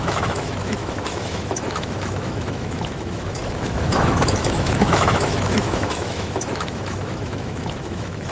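Horse hooves clopping on dry, stony ground amid a caravan's animals, with scattered small clicks and knocks, growing louder about halfway through.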